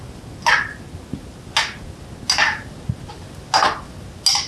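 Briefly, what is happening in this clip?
Metal tongs clinking and scraping against a metal sauté pan while fettuccine is tossed in a cream sauce.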